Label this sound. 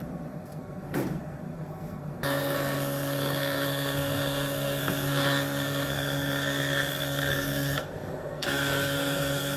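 TIG welder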